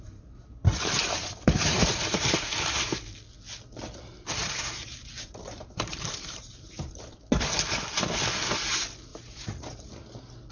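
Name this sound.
packing peanuts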